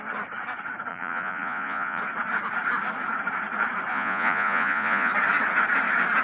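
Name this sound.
duck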